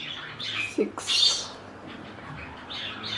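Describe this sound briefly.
Small birds chirping irregularly in the background, with a few short rustles and knocks as a phone is picked up close to the microphone.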